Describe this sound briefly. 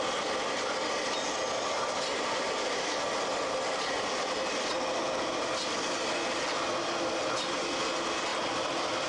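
Automatic two-colour glass cup screen printing machine running: a loud, steady mechanical hum with steady tones in it and faint clicks now and then from its moving parts.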